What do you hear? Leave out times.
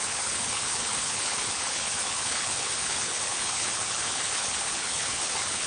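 Waterfall swollen with monsoon water, pouring in a steady, even rush.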